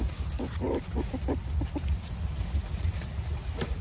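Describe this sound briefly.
Hungry dogs eating.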